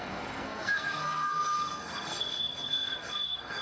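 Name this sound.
tram wheels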